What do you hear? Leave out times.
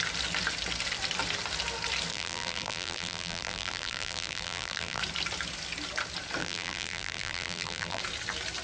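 Batter-coated shrimp deep-frying in hot oil in a wok: a dense, steady sizzle full of fine crackles, over a low steady hum.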